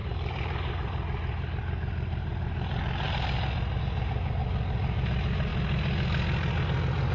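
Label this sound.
diesel train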